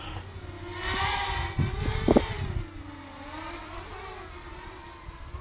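Walkera Runner 250 racing quadcopter's brushless motors whining, the pitch wavering up and down with the throttle as it flies back at speed, loudest for a second or two near the middle. A few low knocks come about two seconds in.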